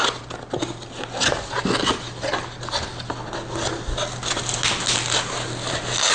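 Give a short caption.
Packaging being handled: a cardboard product box opened and the plastic wrapping inside rustled, giving scattered crinkles, scrapes and taps.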